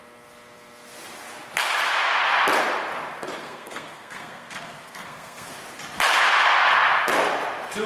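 Baseball bat hitting pitched balls in a batting cage: two crisp hits about four and a half seconds apart, each followed by about a second of rushing noise, with a few lighter knocks near the end.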